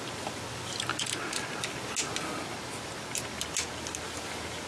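Small metal clicks and taps of a screwdriver and its extension shaft being handled and fitted together, with two sharper clicks about two seconds in and again near four seconds.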